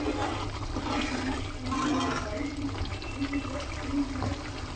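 Onion paste sizzling and bubbling in hot oil in an aluminium kadai, stirred with a metal slotted spoon. A steady frying noise, briefly louder about one and a half seconds in.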